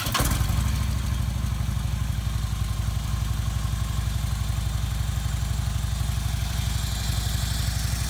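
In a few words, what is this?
motorcycle engine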